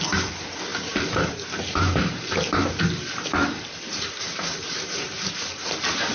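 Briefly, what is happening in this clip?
Hands pressing and patting a sticky date-and-nut mixture on a stainless steel plate.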